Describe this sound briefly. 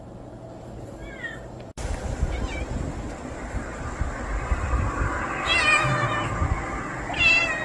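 Stray cats meowing.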